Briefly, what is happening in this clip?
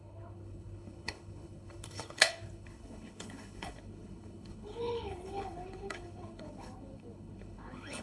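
Kitchen handling sounds.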